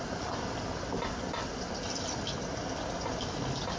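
Meat stock poured from a plastic tub into a pot of thick egusi soup, faint and liquid, with a few soft pops scattered through and one sharp tick at the very end.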